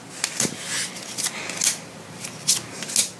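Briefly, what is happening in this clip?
Magic: The Gathering trading cards from a booster pack snapping and flicking as they are moved one by one from the front of a hand-held stack to the back.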